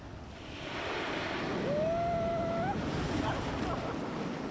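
Ocean surf breaking and rushing around a camera held at water level, the churning white water swelling to its loudest about a second in as a wave comes through.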